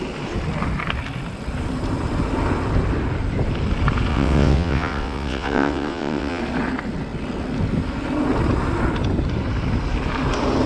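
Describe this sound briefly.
Cube Stereo 150 TM full-suspension mountain bike riding down a rough dirt trail: wind rushing over the microphone and tyres rolling, with frequent short knocks and rattles from the bike over bumps.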